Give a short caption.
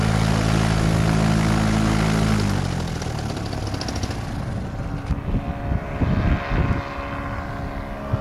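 Paramotor engine and propeller running.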